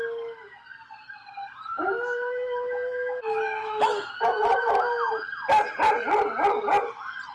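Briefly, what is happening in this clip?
An emergency vehicle's siren wailing, slowly rising and falling, with dogs howling along.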